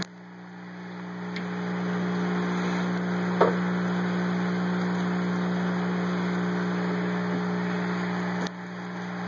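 Steady hum of an aquarium's filtration and air pump with a hiss of bubbling water, and one short knock a little under three and a half seconds in.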